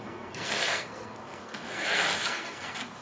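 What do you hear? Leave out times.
Metal antenna tubing scraping as it is slid up and out of its base sleeve, in two long rasps.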